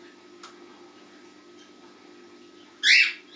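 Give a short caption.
Cockatiels calling.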